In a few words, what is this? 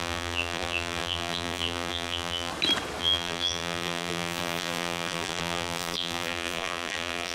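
bird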